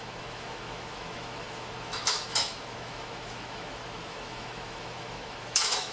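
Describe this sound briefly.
A steel plate clinking and scraping against a welded steel frame as it is positioned by hand.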